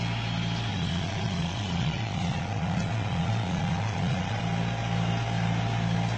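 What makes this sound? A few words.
engine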